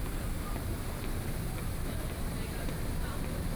Walking through the stationFrom the train station hall, To MRT station platform
Please turn up the volume a little
Binaural recordings, Sony PCM D100 + Soundman OKM II
Banqiao District, New Taipei City, Taiwan, 1 March, 17:00